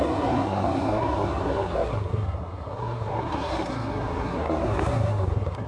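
Royal Enfield Himalayan's single-cylinder engine idling steadily with a low, even pulse.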